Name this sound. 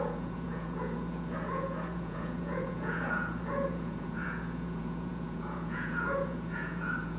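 animal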